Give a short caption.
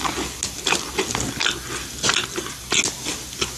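Close-miked biting and chewing of a raspberry macaron: the crisp shell crunches and crackles, with many small sharp clicks and crackles throughout the chewing.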